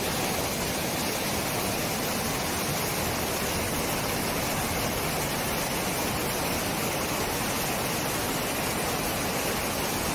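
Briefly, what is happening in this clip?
Mountain stream rushing over rocks in white-water rapids.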